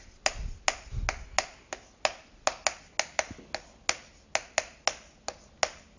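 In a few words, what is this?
chalk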